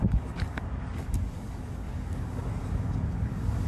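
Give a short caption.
Steady low outdoor rumble, like wind on the microphone.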